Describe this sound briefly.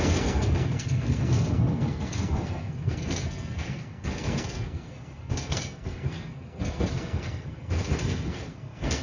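71-623-04 tram running along the track, heard from inside: a steady rumble of wheels on rails with frequent irregular clicks and knocks from the track.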